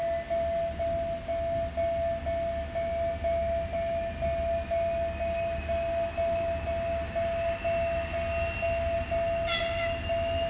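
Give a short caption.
TEP70 diesel-electric locomotive under power, a low engine rumble with a whine that climbs steadily in pitch, getting slightly louder as it comes on. A steady high tone sounds throughout.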